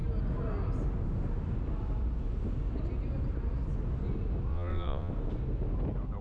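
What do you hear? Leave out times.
Wind buffeting the microphone on the deck of a moving ferry: a heavy, steady low rumble, with a few brief snatches of voice.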